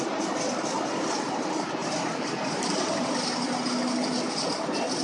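Steady city traffic noise: the mixed hum of car engines and tyres circling a busy roundabout, with no single vehicle standing out.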